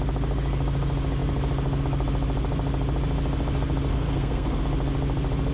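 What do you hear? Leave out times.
Helicopter in flight, heard on board: a loud, steady drone from the rotor and engine, with a constant low hum that holds one pitch throughout.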